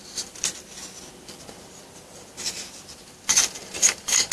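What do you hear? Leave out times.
Close handling noise of a homemade puppet eye-blink mechanism made of wooden ball eyes, cardboard and a bent wire lever: irregular bursts of scratching, rubbing and small clicks as fingers work the parts.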